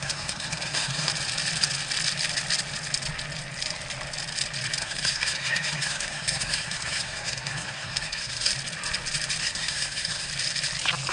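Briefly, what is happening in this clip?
Electric mountain bike being ridden on a trail.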